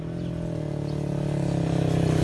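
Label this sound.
dirt bike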